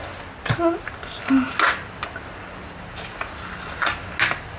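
Paper rustling and crinkling in a handful of short, sharp crackles as sticky notes and a loose paper sheet are handled. The loudest crackles come near two seconds in and again just after four seconds.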